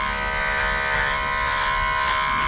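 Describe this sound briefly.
Electric pet grooming clippers running with a steady buzz as they shave the hair on a puppy's paws.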